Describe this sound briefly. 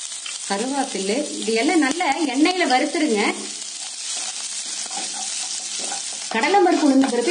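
Chana dal, urad dal, green chillies and curry leaves sizzling in hot oil in a nonstick kadai, stirred with a wooden spatula.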